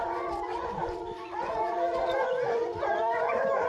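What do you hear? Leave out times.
A pack of scent hounds baying and howling together, several voices overlapping.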